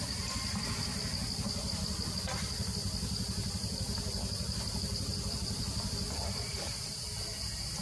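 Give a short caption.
Steady, unbroken drone of forest insects, a single high whine holding one pitch.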